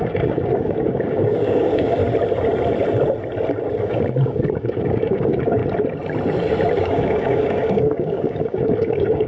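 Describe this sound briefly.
Underwater scuba breathing.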